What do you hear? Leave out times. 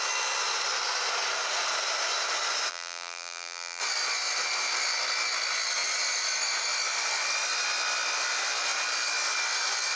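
Circular saw ripping lengthwise through a freshly milled bitternut hickory slab, running at a steady high whine under load.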